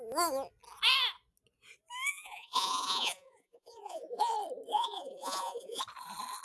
Speech > Solo speech
dude, idk im trying to make some baby vomiting or some disgusting sounds also there were no babies included in this recording
baby, vomiting